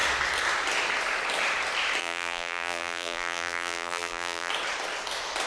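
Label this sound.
applause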